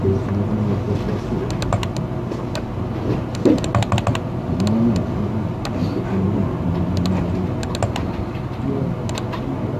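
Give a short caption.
Typing on a computer keyboard: scattered keystrokes.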